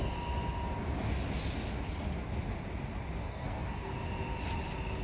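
DART electric commuter train running into a station, heard from inside the carriage: a steady low rumble of wheels on rail with a few steady whining tones and some brief rattles.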